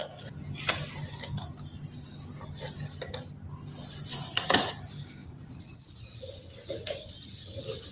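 Kitchen knife scraping and cutting a whole tilapia on a wooden chopping board: faint scraping with a handful of sharp clicks and taps, the loudest about four and a half seconds in.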